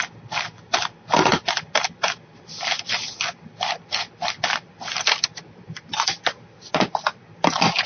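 Ink pad swiped and dabbed back and forth across crinkled notebook paper: a quick, irregular run of short scratchy scuffs, with two louder knocks, one about a second in and one near the end. Paper rustles as a page is lifted near the end.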